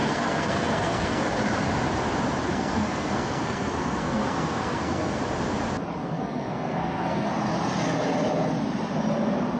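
Steady street traffic noise from passing cars. About six seconds in it changes abruptly to a duller, more muffled hum.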